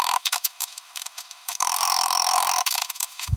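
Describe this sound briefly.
Hammer tapping a small steel repair panel to bend it over a curved former held in a bench vise.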